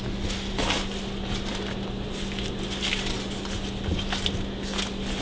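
Sheets of filo dough rustling and crinkling as hands lay the last sheet over the pan and fold it in at the edges, with a steady low hum underneath.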